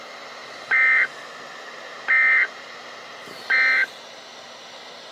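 Three short bursts of warbling data tone from a NOAA weather radio, each about a third of a second and spaced about a second and a half apart: the EAS end-of-message code that closes the required weekly test broadcast. Faint radio hiss fills the gaps.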